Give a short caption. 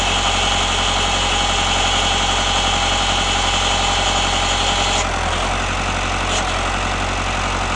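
Massey Ferguson MF50E backhoe's Perkins diesel engine running steadily.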